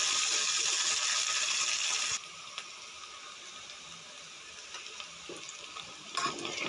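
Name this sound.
frying food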